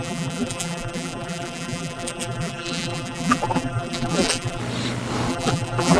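A few faint, scattered clicks over a low steady hum; the sharpest click comes about four seconds in.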